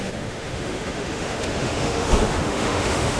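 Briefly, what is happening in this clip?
Waves washing against the jetty, with wind buffeting the microphone.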